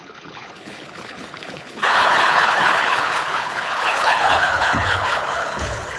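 Bears splashing and thrashing in a plastic water tub: loud, continuous water splashing and sloshing that starts about one and a half seconds in, with a few low sounds near the end.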